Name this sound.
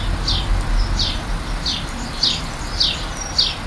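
bird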